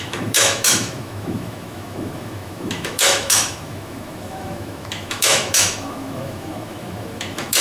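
Picture-advance mechanism of a toy mini slide projector clicking as it moves to the next picture: four double clicks, a little over two seconds apart.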